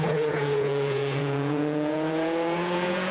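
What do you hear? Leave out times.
Single-seater race car engines at high revs: a Dallara F308 Formula 3 car with its Mercedes four-cylinder engine climbs through the gears, its pitch rising and falling again and again with each shift and braking.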